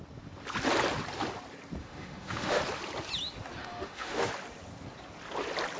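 Small sailboat under way: water washing against the hull in four louder surges about every second and a half, over steady wind noise on the microphone.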